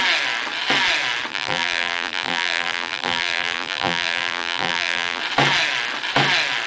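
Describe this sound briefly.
Wooden pendulum-and-flywheel prototype running.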